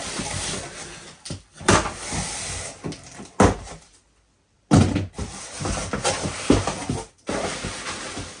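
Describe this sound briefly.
Packing tape on a cardboard box being slit open with a blade, with cardboard scraping and rustling and several sharp knocks and clicks as the box and its flaps are handled.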